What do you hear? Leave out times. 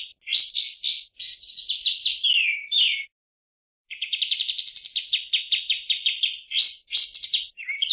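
Olive-winged bulbul (kapas tembak) singing: long phrases of rapid chattering notes mixed with quick rising and falling whistles, repeated phrase after phrase with short pauses between.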